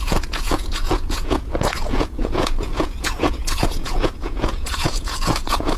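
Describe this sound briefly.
Shaved ice crunching as it is bitten and chewed, with a metal spoon digging into a bowl of shaved ice.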